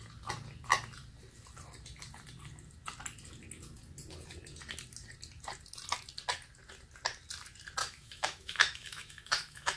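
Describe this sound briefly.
Young puppy chewing a crushed raw bone-in chicken wing: irregular wet crunches and clicks of teeth on meat and bone, coming in quick runs of bites with short pauses between them.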